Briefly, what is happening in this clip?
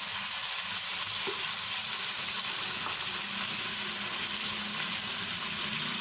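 Chicken pieces frying in hot oil in a pot, a steady sizzle.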